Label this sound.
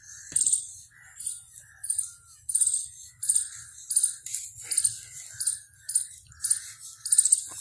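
bird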